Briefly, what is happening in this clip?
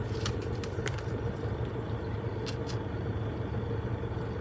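A steady, unchanging engine hum heard from inside a vehicle cab, with scattered light clicks and knocks.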